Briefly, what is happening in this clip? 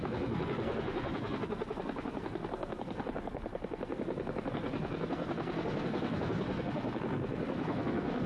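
Bell UH-1H Huey helicopter in a low hover.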